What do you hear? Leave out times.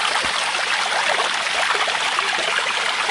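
Flowing water of a stream, a steady rushing and trickling.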